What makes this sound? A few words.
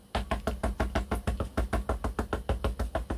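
ink pad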